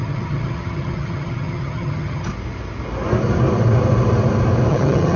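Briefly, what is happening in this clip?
Gas furnace running with a steady motor hum while its hot surface igniter glows.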